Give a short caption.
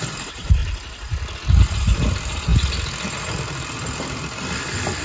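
Carpentry on wooden concrete footing forms: a few sharp knocks of wood and tools.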